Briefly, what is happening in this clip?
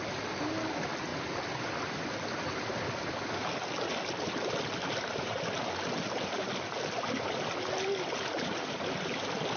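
Shallow stream running over rocks, a steady rush of water.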